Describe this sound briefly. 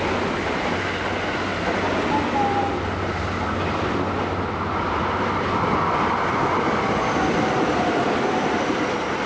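Electric train running past at speed: a steady rushing noise of wheels on the rails.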